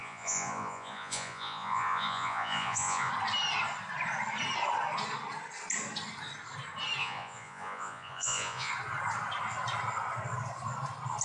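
Birds calling in the trees: sharp, high squawk-like calls every two or three seconds among softer chirps, over a steady low hum.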